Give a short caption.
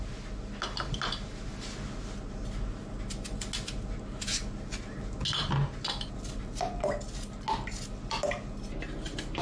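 Potatoes being peeled with a hand vegetable peeler.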